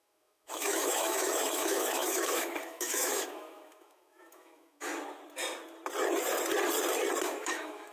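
Metal spatula scraping and stirring around a large iron karahi of sugar and water being cooked into syrup, in two spells, with a couple of sharp clinks near the end of the second.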